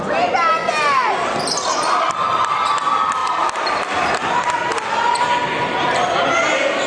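Echoing gym sound of a basketball game: several voices yelling and shouting over crowd noise, with scattered sharp knocks such as a ball bouncing on the court.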